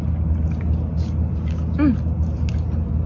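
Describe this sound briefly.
A person chewing a mouthful of food close to the microphone.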